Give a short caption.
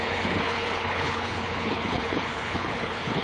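VIA Rail passenger train's diesel locomotive running with a steady drone.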